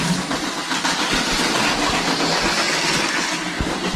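Motorised Lego train running fast around a plastic track layout, its motor whirring and wheels clattering over the track with scattered clicks.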